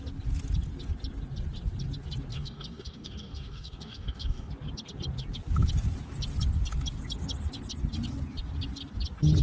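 Sparrows chirping in quick, repeated short notes. About half a second before the end a sudden, much louder low noise cuts in.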